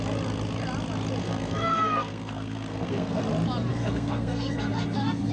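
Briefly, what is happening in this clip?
Mud-bog truck engine running at a steady speed under crowd chatter.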